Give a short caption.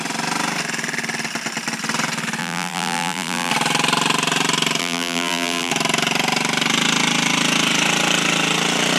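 Honda three-wheeler ATV engine running under load and revving up and down as it churns through slush and icy floodwater.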